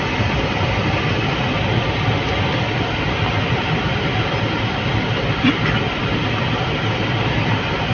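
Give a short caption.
Steady low rumble of a vehicle's engine and tyres, heard from inside the cabin as it drives slowly.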